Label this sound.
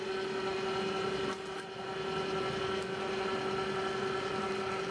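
motor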